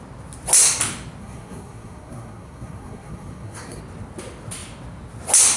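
Two golf drives from a tee: each time the driver swishes through and strikes the ball, about half a second in and again near the end. Fainter ticks come in between.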